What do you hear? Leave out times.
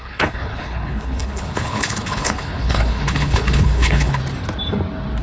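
Scattered light clicks and taps as a cut foam wing core and tools are handled on a workbench, over a low steady hum.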